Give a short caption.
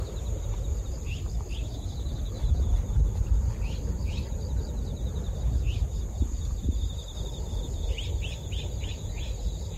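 Outdoor ambience of birds chirping in many short calls over a steady high trill of insects.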